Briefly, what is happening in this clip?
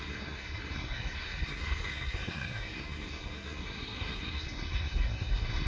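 Twin propellers and motors of a homemade foam-board RC flying disk buzzing overhead.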